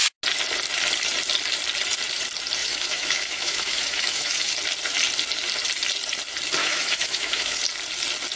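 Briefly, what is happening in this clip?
Skin-on fish fillets sizzling steadily as they pan-fry in oil, with a few faint knocks of a utensil against the pan.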